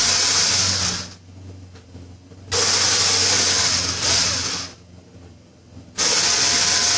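A small handheld power tool runs in three bursts of about two seconds each, starting and stopping abruptly, as the end piece is taken off a wooden piano fall board. A sharp knock comes near the end.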